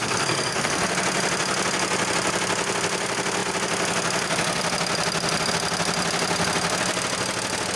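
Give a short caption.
Multi-head computerized embroidery machine running, its needles stitching at speed: a steady, fast mechanical clatter.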